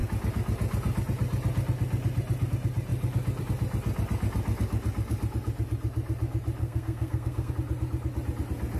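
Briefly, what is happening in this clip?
Suzuki Satria FU's 150 cc single-cylinder DOHC engine idling steadily on its stand.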